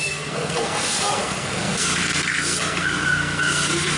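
Steady low hum of a vehicle engine running, with people talking in the background.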